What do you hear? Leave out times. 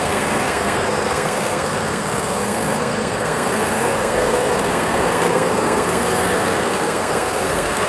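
Crickets and other field insects chirring in a high, pulsing drone over a low, steady rumble.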